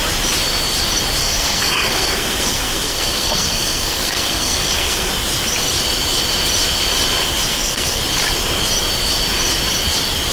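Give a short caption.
Tropical insects calling steadily.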